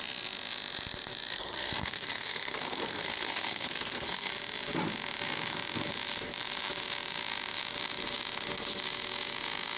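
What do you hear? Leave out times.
MAG welding arc on a steel pipe.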